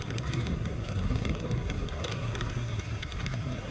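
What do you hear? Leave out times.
Steady rush of wind over an action camera's microphone mixed with tyres rumbling on a loose dirt trail during a fast mountain-bike descent, with scattered clicks and rattles from the bike.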